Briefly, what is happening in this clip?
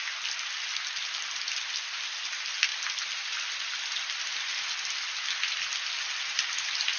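Onions and curry leaves frying in oil in a non-stick pan: a steady sizzling hiss with scattered small crackles and pops.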